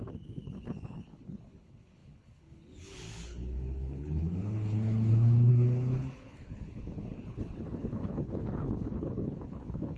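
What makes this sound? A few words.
car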